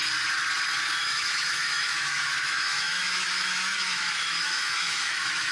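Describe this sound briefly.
Polaris Indy Sport 340 snowmobile's two-stroke engine running steadily as the sled travels along the trail.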